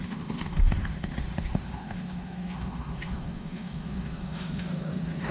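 Steady high-pitched chorus of insects such as crickets, with a single dull thump about a second in.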